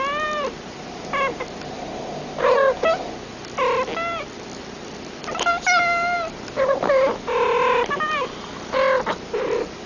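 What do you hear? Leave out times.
Domestic cats giving a long string of short chirping meows, a dozen or more brief calls, some bending up and down in pitch.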